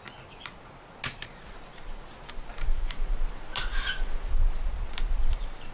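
Sharp clicks and snaps of a tablet's small circuit board and its thin copper heat sink being pried apart and handled: about five separate cracks spread out, over a low handling rumble.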